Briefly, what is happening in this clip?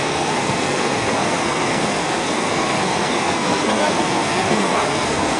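A fast mountain stream rushing over rocks, loud and steady.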